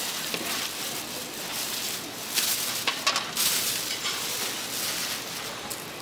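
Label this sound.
knife chopping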